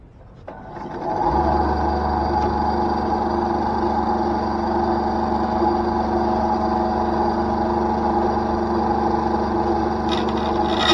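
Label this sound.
bandsaw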